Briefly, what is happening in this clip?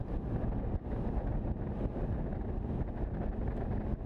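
Bass boat's outboard motor running at high speed, with wind buffeting the microphone.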